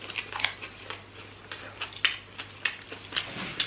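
A person biting into and chewing a breaded fish burger, with faint soft crunches at irregular intervals.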